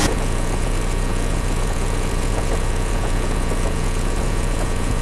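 Steady low electrical hum with a faint hiss of room tone, opened by a brief burst of noise right at the start.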